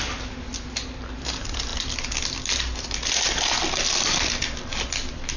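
Foil wrapper of a trading-card pack crinkling as it is torn open and the cards are pulled out, in uneven rustling bursts that are loudest about three seconds in.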